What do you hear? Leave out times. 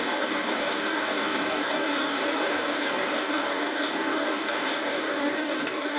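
Wooden-framed bandsaw cutting reclaimed pine into small blocks.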